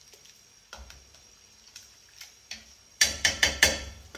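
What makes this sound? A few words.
ladle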